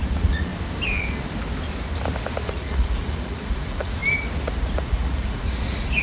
Mitterleiten, Aschau im Chiemgau, Deutschland - The Rooster and His Chickens
Der Hahn und seine Hühner. Auf dem Misthaufen an einem viel zu warmen Wintertag. Jedoch lag Schnee …
Und ein Flugzeug zieht am Himmel vorüber.
Bayern, Deutschland, 22 February 2022